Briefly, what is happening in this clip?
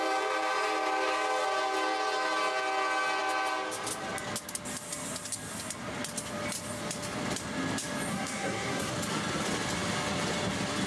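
CSX freight train with EMD SD70M, SD70MAC and SD80MAC diesel locomotives passing close by.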